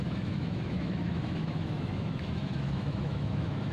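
Steady low hum of a motor vehicle engine running nearby, with street traffic noise.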